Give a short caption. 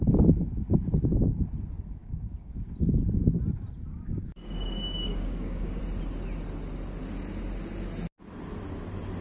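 Wind buffeting the phone's microphone in uneven low rumbling gusts.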